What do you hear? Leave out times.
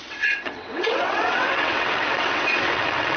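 Angle grinder mounted on a lathe's tool post as a tool-post grinder, with the lathe also running.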